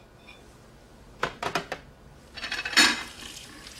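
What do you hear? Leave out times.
Liquor poured from a bottle into a small glass, with sharp clinks of glass on glass.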